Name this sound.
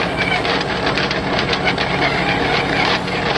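tile plow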